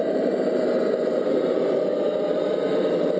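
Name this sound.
RC car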